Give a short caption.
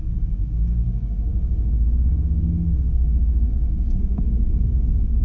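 Low rumble of a car driving, heard from inside the cabin.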